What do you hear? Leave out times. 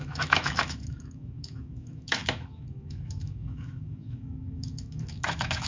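Metal clicking and clinking as a Multicab F6A carburetor is handled and turned over by gloved hands during disassembly.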